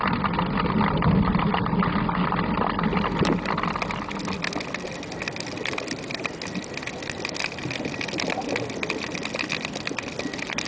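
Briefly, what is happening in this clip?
Underwater ambience heard from inside a camera's waterproof case.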